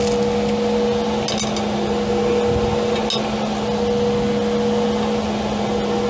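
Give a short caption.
Sharp clicks and clinks of small metal parts being handled.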